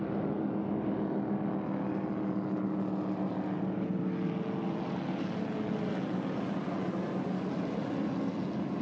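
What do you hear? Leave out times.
Offshore racing powerboat engines running flat out.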